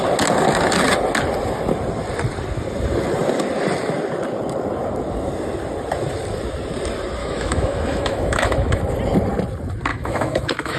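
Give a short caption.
Skateboard wheels rolling over concrete, with several sharp clacks of the board popping and landing tricks.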